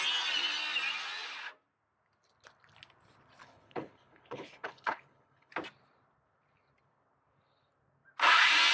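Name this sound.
circular saw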